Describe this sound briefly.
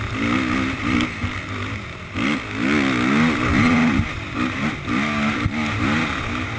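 Honda race quad's engine, heard on board, revving hard and easing off again and again as it is ridden flat out around a motocross track, its pitch rising and falling with each surge.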